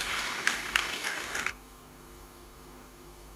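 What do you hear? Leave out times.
Audience applause thinning out.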